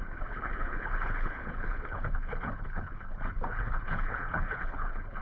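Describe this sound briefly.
Water slapping and rushing against the bow of a Mirror sailing dinghy under way through a light chop, with wind rumbling steadily on the microphone.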